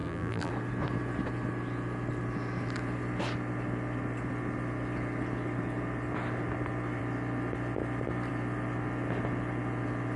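Steady electric hum of aquarium equipment with faint bubbling water. A few short knocks come about seven and a half seconds in.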